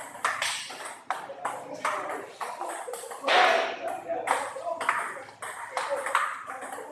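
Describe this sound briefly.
Table tennis balls clicking off paddles and tables in back-and-forth rallies, from several tables at once, with people's voices in the background.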